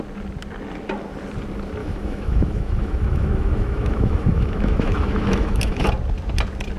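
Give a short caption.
Wind buffeting the camera microphone as a mountain bike rolls downhill, with tyre noise and scattered rattles and clicks from the bike.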